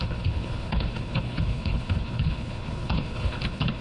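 Handling noise from a cloth flag and plastic flowers being folded and gathered: irregular light clicks and taps, a few a second, with two sharper knocks, about a second in and about three seconds in.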